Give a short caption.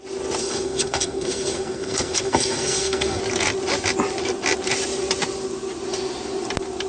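Light handling clicks and taps of a tweezer and fingers on the plastic and metal of a laptop's opened top case, a few of them sharp, over a steady hum.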